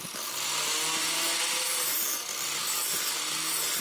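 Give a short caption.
Sliding miter saw motor spinning up with a rising whine several times, its blade cutting into a laminated wooden block, and winding down between cuts as a series of shallow kerfs is made to form a notch.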